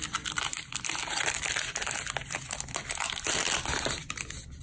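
Clear cellophane shrink-wrap crinkling and tearing as it is peeled off a small box by hand, in quick irregular crackles that are loudest about three and a half seconds in.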